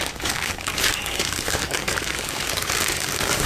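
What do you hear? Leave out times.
Plastic poly mailer bag crinkling and rustling as a cardboard box is worked out of it.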